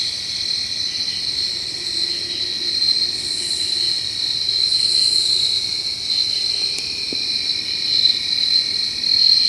Soundscapes > Nature
Summer night in Alabama.